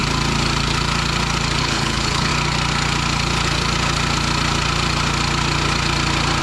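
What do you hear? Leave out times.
Woodland Mills HM122 bandsaw mill's 7-horsepower Kohler engine running steadily while the band blade saws through a hickory log.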